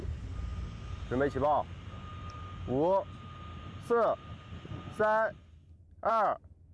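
A man speaking in short phrases, with pauses between them, over a low steady rumble from the open-pit mine.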